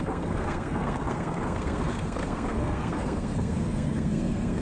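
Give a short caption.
Wind rushing over the microphone of a phone filming from a moving motorbike, mixed with the engine and road and traffic noise.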